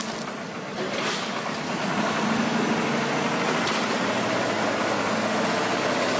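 Concrete mixer pump running steadily: a loud, even machine noise with a low hum, dipping slightly about half a second in.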